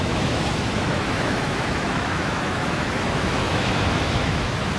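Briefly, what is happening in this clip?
Surf breaking and washing over the shore: a steady rush of churning seawater.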